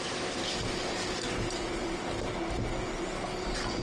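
Steady hum and hiss of a pot of lentils and tomatoes cooking on a portable electric hob, with a few light taps.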